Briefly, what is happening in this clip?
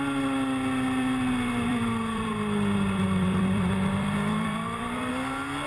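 Sport motorcycle engine at full track pace, heard from on board.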